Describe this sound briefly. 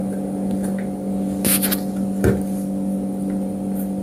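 Scattered small clicks and scrapes of a metal pick working the silicone coating off a dishwasher control board around a burned MOSFET pack, with a few sharper clicks, over a steady low hum.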